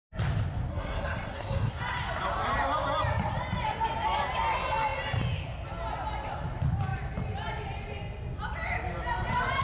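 Indoor volleyball rally: the ball is struck sharply about four times, a few seconds apart, while players and spectators call out in a large echoing gym.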